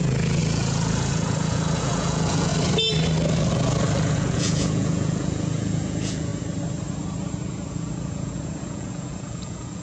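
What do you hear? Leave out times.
Small motorbike passing on the road.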